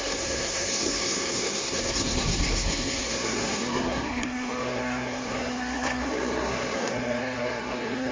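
Porsche Boxster 986's electric soft top opening: its motor runs with a steady whir while the roof folds back, the whir settling to a lower, even tone partway through, with a few sharp clicks from the top mechanism.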